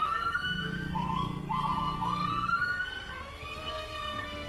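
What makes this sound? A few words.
siren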